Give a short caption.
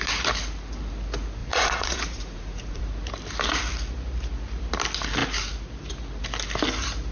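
Sticky crackling and tearing as glitter slime is peeled out of a flexible plastic flower-shaped mold, with the plastic tray crinkling.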